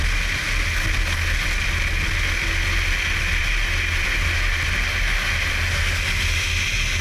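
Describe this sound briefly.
Snowmobile engine running steadily at cruising speed, heard from the rider's seat, its pitch drifting slightly up and down, under a steady rush of wind and track noise.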